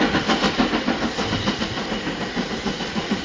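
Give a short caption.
Steam locomotive hauling a train, its wheels clattering in a rapid rhythm over the rail joints.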